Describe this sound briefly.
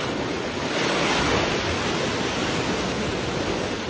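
Sea waves washing against a rocky shore.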